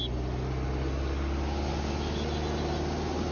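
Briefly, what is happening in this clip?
Tractor diesel engine running steadily at an even, low pitch.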